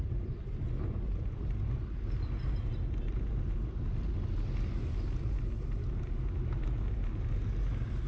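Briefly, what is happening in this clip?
Wind buffeting the microphone of a camera on a moving bike, mixed with tyre rumble on the road surface: a steady, loud low rumble.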